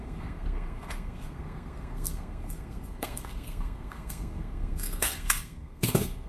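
Banana leaf rustling and a handheld stapler clicking shut a few times to fasten a leaf wrapper, with the loudest clicks a little past halfway.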